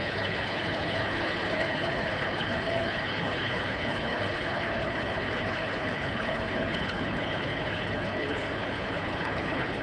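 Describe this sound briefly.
O gauge model diesel train running on the layout: a steady engine-like drone with a high whine, slowly fading away.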